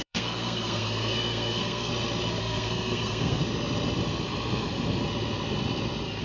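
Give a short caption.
JCB 3DX backhoe loader's diesel engine running steadily.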